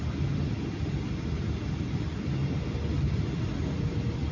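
Steady cabin noise of a Boeing 737-800 in flight, a low, even rush of CFM56 engine and airflow noise heard from inside the cabin at a window seat, during the descent toward landing.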